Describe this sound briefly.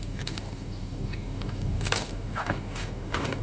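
Table knife scraping spread across toasted bread.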